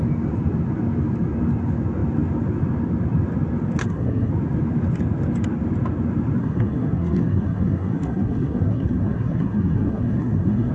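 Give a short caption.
Steady cabin noise of a jet airliner in flight, heard from a window seat: a constant low rush of engines and airflow with a faint steady hum.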